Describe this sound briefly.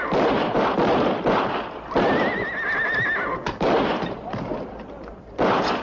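Battle-scene soundtrack: a dense din of gunfire.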